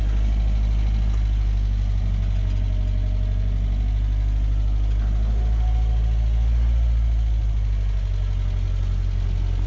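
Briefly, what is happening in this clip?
Off-road truck's engine running steadily at low revs while crawling over rocks, a continuous low drone with slight shifts in pitch.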